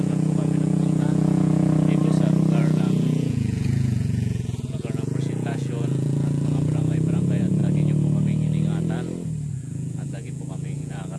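A motorcycle engine running close by, a steady drone whose pitch dips briefly about three and a half seconds in, then dropping away suddenly near the end.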